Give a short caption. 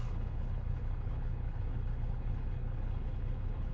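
Semi truck's diesel engine running with a steady low rumble, heard from inside the cab.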